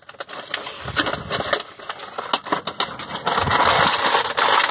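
Plastic blister packaging and its cardboard backing crinkling, crackling and tearing as a toy package is pried open by hand, in irregular rustles and sharp clicks that grow busier and louder over the last second and a half.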